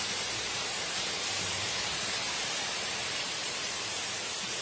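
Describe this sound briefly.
Heavy rain falling steadily, with water streaming off the edge of a corrugated metal roof.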